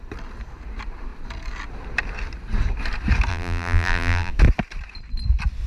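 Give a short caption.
Plastic whitewater kayak hull scraping and rumbling as it slides down a bare rock slab, with sharp knocks.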